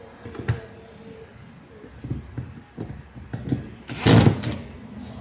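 Outdoor light fixture being handled and fitted against house siding: small knocks and clicks, then one brief loud burst about four seconds in.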